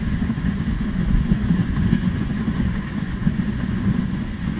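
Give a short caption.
Dog sled running over a packed snow trail: a steady low rumble from the runners sliding and grating on the hard snow.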